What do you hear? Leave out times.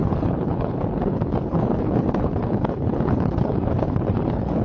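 Wind buffeting the microphone of a Garmin VIRB action camera on a recumbent bicycle descending at about 37 to 38 mph: a loud, steady, low rushing noise.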